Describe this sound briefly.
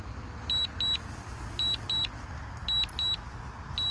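DJI Mavic Air 2 remote controller sounding its return-to-home warning.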